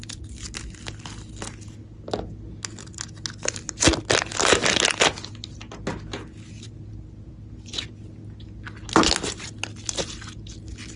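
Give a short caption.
Glossy slime squeezed and pulled by hand, giving sticky crackling and tearing sounds.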